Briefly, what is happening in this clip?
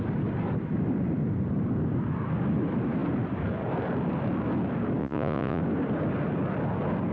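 Twin-engine jet fighter flying a display.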